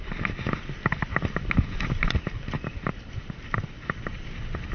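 Dartmoor Hornet mountain bike clattering down a rough dirt trail: a run of irregular sharp knocks and rattles from the bike over bumps, with the loudest knock about two seconds in.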